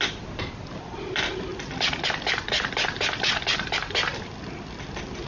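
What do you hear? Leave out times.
Pump spray bottle of hair identifier spray spritzing a fine mist onto a face in quick bursts.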